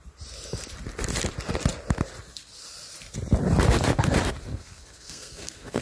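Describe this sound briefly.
Handling noise.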